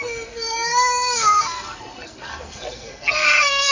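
A little girl crying angrily in two long wails, the first over the first second and a half and the second near the end: an upset, cross tantrum cry.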